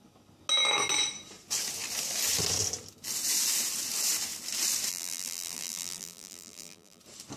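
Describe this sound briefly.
Stainless steel cookware handled on a gas stove: a few soft knocks and clicks.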